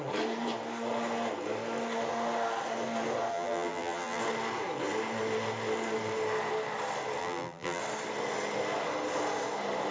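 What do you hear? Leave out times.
Hand-held immersion blender running in a glass jug, whipping water and cucumber extract with xanthan gum into a gel.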